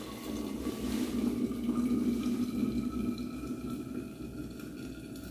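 Hot water poured from a metal jug into a cloth coffee filter, with brewed coffee running down into a thermos flask. The pouring swells about one and a half seconds in and eases off, and a faint tone rises slowly in pitch as the flask fills.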